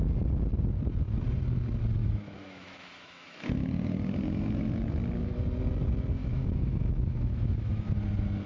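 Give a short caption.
Yamaha MT-09 SP's three-cylinder engine heard from the rider's seat, accelerating repeatedly through the gears with rising pitch, the throttle shut off sharply for corners several times.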